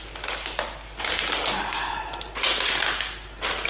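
Plastic snack bag of pistachios being torn open and handled, crinkling and crackling in several irregular bursts.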